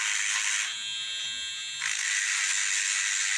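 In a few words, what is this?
electrical buzzer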